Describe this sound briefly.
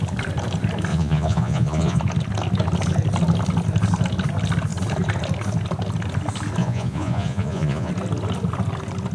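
Steady bubbling and gurgling of an HHO electrolysis cell running, with hydrogen-oxygen gas and electrolyte flowing through its hoses and reservoir tanks. The flow is even, without surges, which is the sign of a cell flowing well.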